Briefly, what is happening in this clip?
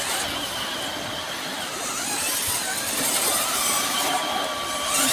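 Small electric motors and gearboxes of radio-controlled scale crawler trucks whining as they crawl over a dirt trail course.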